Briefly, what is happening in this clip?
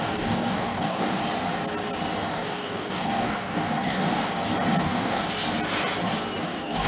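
Vacuum cleaner running continuously, with a steady high whine over its suction noise. The noise swells and eases as the hose nozzle is worked over the floor, with a couple of light knocks.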